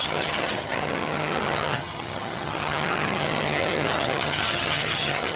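Canister vacuum cleaner running steadily with its floor nozzle on carpet. There is a single thump about one and a half seconds in and brief rattling near the end.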